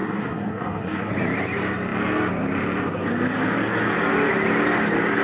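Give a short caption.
Camaro and Mustang engines accelerating hard side by side down a drag strip, running naturally aspirated. The engine notes repeatedly climb in pitch and drop back at the gear changes.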